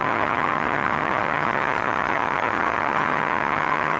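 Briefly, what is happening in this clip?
Boeing 777-300ER's twin GE90-115B turbofans at takeoff thrust as the jet climbs away.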